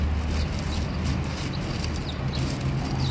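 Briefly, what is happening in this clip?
A dog eating from a bowl, with scattered small clicks of chewing and licking.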